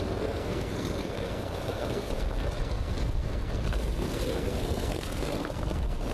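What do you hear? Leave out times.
Chevrolet pickup trucks driving slowly past on a gravel trail, a steady low rumble of engines and tyres, with wind rushing over the microphone.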